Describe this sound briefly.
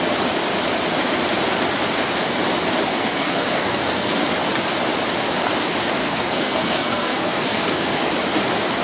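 Waterfall and the stepped cascades below it.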